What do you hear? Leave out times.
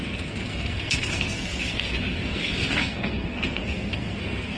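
Baggage carousel running with a steady mechanical noise, broken by a few sharp knocks of suitcases being pulled off the moving plates.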